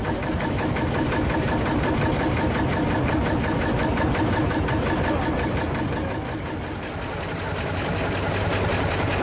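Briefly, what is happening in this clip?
Vintage single-cylinder two-stroke diesel tractor engines idling with a rapid, even knocking beat.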